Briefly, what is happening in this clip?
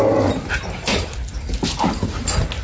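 Dogs greeting one another as a pack.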